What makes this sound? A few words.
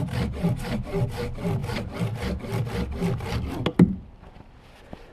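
hand saw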